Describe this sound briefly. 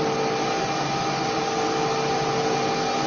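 Sliding table saw running with a steady motor tone, its blade cutting through a thin 5 mm MDF sheet.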